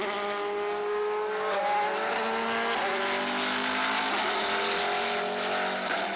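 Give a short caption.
Saleen S7-R GT1 race car's 7-litre Ford V8 at full throttle, accelerating hard through the gears: the engine note climbs, drops sharply at each upshift, and climbs again, several times over.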